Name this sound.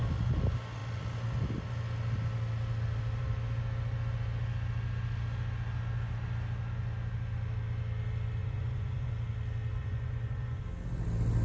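tractor engine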